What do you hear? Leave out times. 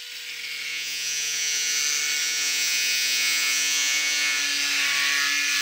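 Angle grinder with a cut-off disc cutting into a copper rod.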